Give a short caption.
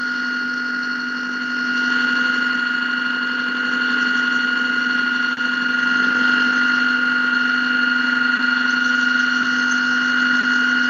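CXT 353 frozen sample aliquotter's spindle driving the coring probe down into a frozen sample, a steady hum with high tones.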